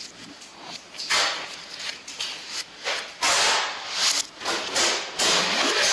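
Adhesive tape being pulled off its roll and wound around a post, in several drawn-out, noisy pulls of about a second each, with rustling from handling the roll.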